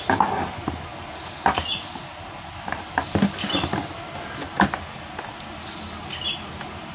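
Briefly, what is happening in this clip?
Kitchen knife slicing blocks of fresh tempe on a wooden cutting board.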